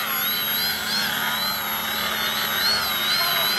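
Brushless electric motor and propeller of a DW Foamies Juka 40-inch foam aerobatic RC plane whining, the pitch rising and falling every half second or so as the throttle is worked up and down.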